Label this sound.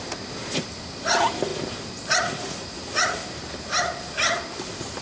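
dog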